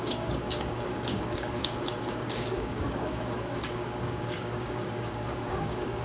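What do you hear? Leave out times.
Close-up eating sounds: two people chewing fried fish and rice by hand.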